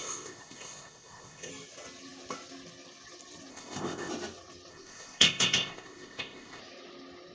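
Metal spoon stirring beaten eggs into a watery mix of vegetables in a metal pot, scraping and sloshing, with a cluster of sharp knocks of metal on metal about five and a half seconds in.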